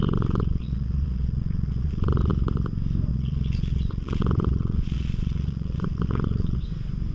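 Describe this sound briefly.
Domestic cat purring up close while being stroked, a continuous low rumble that swells and eases in a slow rhythm, with soft rustling of a hand on its fur.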